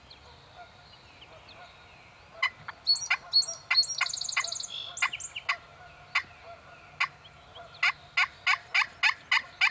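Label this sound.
turkey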